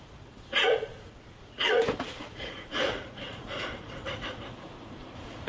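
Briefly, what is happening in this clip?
A gagged woman's sharp breaths and muffled gasps as she struggles, a few separate ones with quiet between.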